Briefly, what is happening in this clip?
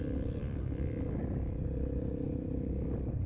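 Honda CRF250L's single-cylinder four-stroke engine running under way on a dirt track, heard from the bike itself.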